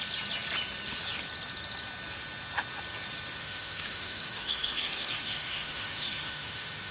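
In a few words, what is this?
outdoor ambience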